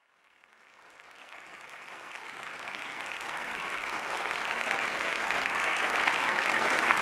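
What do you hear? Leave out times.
Audience applause that rises gradually, holds at its loudest.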